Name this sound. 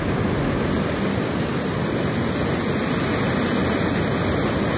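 wind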